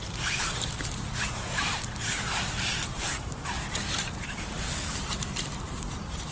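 Dry split kindling sticks being handled and laid over a small newly lit campfire: light wooden clicks and rustles, with one sharper knock about two-thirds of the way through.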